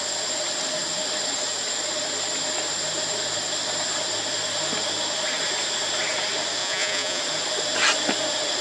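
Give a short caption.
Steady forest insect chorus: a continuous high-pitched buzz over a hiss, with faint short chirps or squeaks now and then and a couple of sharp clicks.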